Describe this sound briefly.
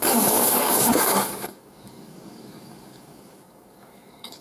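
A man slurping ramen noodles in a run of loud, hissing slurps.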